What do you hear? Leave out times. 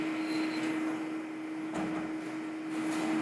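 Stainless-steel wall cabinet's sliding doors being slid and knocked, with scattered clatter of kitchen utensils, over a steady hum of kitchen equipment.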